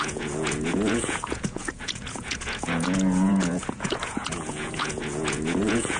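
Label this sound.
dog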